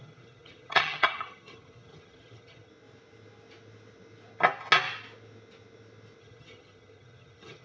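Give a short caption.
Glass clinking against glass.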